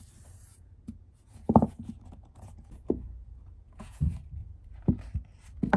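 A rigid cardboard gift box being handled and opened. A brief rubbing hiss comes first as the lid slides, then several scattered soft knocks and taps as the box and lid are moved and set down.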